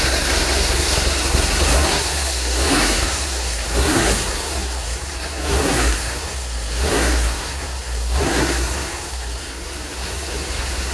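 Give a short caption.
2007 BMW R1200RT's 1170 cc air/oil-cooled boxer twin idling steadily.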